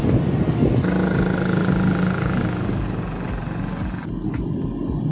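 Riding a motorcycle in town traffic: a steady rush of wind on the microphone over engine and road noise. The higher part of the rush drops off a little past four seconds in.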